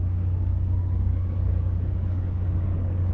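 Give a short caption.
A steady low hum, unchanging, with a fainter steady tone above it.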